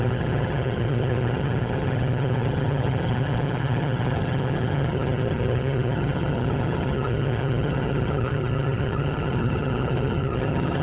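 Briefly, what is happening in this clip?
Honda Africa Twin's parallel-twin engine running as the motorcycle is ridden. The engine note eases off and picks up again several times.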